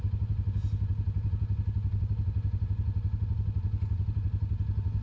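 Side-by-side UTV engine running steadily at low trail speed, a deep even drone with a fast regular pulse, heard from inside the vehicle's cab.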